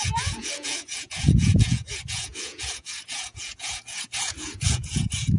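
Hand saw cutting through firewood in rapid, even strokes, roughly five a second, with a low thump about one and a half seconds in.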